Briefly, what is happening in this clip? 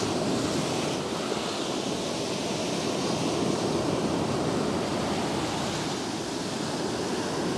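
Sea surf on a rough day.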